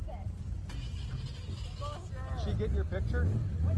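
Nearby people talking over a steady low rumble, which grows louder in the second half.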